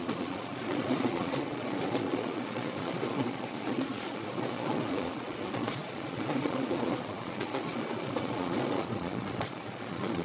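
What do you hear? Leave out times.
Bangladesh Railway commuter train running along the track: a steady rumble of wheels on rails, with scattered clicks from the wheels passing over the rail joints.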